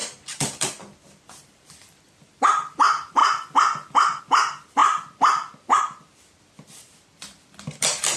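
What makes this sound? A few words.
crow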